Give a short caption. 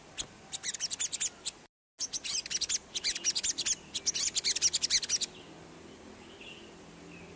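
Male olive-backed sunbird (sogon) singing: a few single high chirps.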